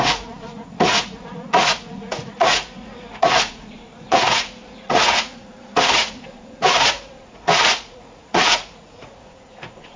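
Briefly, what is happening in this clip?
Straw broom sweeping rough-sawn wooden planks.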